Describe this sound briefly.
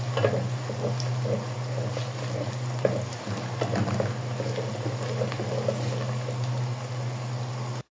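Chopped onions frying in oil in an aluminium pot, a steady sizzle with scattered crackles, and a wooden spoon stirring them now and then.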